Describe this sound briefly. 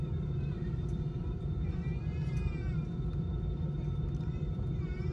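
Steady low rumble of an Airbus A320-216's CFM56-5B jet engines and the airframe rolling on the runway, heard inside the cabin over the wing, with a few steady whine tones on top.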